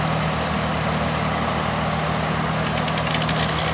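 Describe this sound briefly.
Vintage Allis-Chalmers tractor's engine running steadily at low speed as the tractor drives slowly off, with an even low firing beat.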